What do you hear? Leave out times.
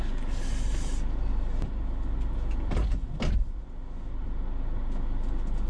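Steady low rumble of a car heard from inside the cabin.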